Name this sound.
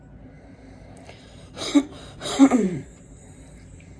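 human voice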